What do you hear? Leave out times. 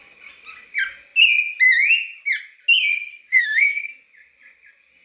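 Horsfield's babbler (pelanduk semak) singing in full voice: a fast, unbroken run of short, clear whistled notes, each sliding up or down in pitch, broken by a few brief pauses.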